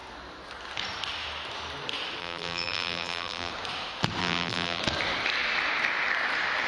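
Celluloid table tennis ball clicking off bats and the table in a rally, with scattered ball clicks from other tables in the hall; one sharp hit about four seconds in is the loudest. A steady hiss grows louder from about five seconds in.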